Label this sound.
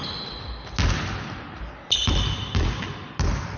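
basketball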